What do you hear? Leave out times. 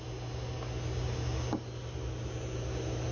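Steady low mechanical hum in the background, with a few light clicks of metal impact sockets being handled in a plastic tray.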